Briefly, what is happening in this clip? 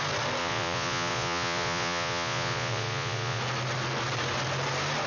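Supercharged V8 drag-racing engines.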